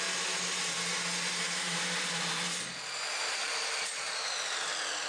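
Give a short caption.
Exact PipeCut orbital pipe saw with a diamond disc cutting through a cast iron pipe: a steady grinding, cutting noise over the motor's hum.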